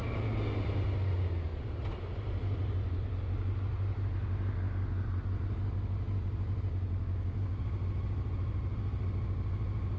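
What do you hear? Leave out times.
Motorcycle engine under way.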